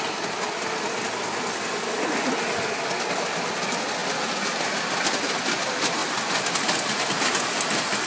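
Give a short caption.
O gauge tinplate model trains running on three-rail track.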